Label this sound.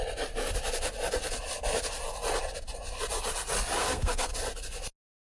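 pencil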